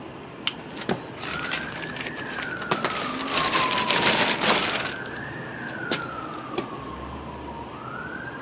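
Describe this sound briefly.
Thin plastic bag crinkling and rustling in bursts as it is handled and pulled off. Underneath, a fainter siren wails.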